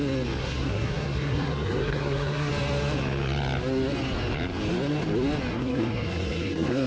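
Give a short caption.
Suzuki RM250 two-stroke single-cylinder dirt bike engine revving up and down under hard riding, its pitch rising and falling again and again as the throttle is worked. Wind rushes over the helmet microphone underneath.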